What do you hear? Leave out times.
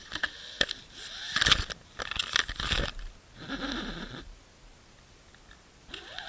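Water Wolf underwater fishing camera knocking and scraping against kelp and rock underwater, heard through its own housing as bursts of crackling clatter. There are three spells.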